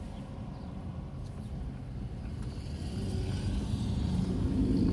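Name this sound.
car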